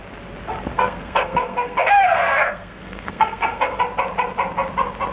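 Gamecocks sparring and calling: a drawn-out rooster call that falls in pitch in the first half, then a quick run of clucks, about six a second.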